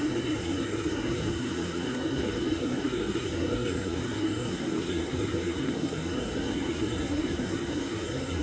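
A steady mechanical drone with one constant low hum tone running under an even hiss, unchanging throughout.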